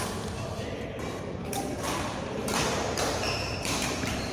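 Badminton rally: sharp racket strikes and footfalls echoing in a large sports hall, several hits a second or so apart.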